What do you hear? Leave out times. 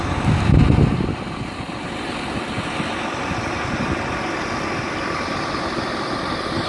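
MCI J4500 highway coach's diesel engine running as the coach pulls slowly across the lot: a steady drone with a whine over it. Two brief low thumps.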